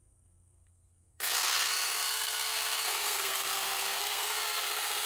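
Cordless mini chainsaw starting suddenly about one and a half seconds in and running steadily, its chain cutting through a moringa branch.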